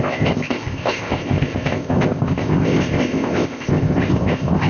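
A moving train's wheels running and clattering over rail joints and pointwork, heard from an open doorway of the coach, with a constant rumble and frequent irregular sharp clicks and knocks.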